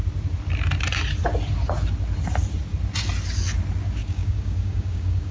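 A page of a thick photo book being turned by hand: brief paper rustles and a few soft flaps and clicks, between about a half and three and a half seconds in.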